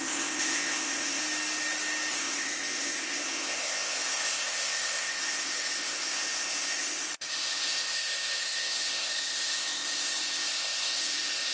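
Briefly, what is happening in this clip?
Handheld electric cold fogger running steadily: a loud rushing blower hiss over a low motor hum as it sprays disinfectant mist.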